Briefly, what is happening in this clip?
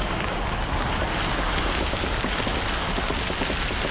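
Steady wind rushing and buffeting over the microphone of a camera riding along on a moving bicycle, a constant low rumble with a hiss over it.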